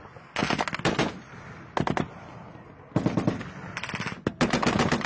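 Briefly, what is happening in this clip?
Automatic machine-gun fire in repeated bursts, mostly short with a few longer ones.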